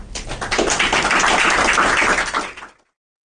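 Audience applauding, a dense patter of many hands clapping that swells about a second in, then cuts off abruptly about three seconds in, leaving dead silence.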